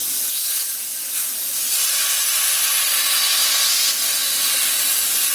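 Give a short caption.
Plasma cutter hissing steadily as it cuts through car-body sheet metal.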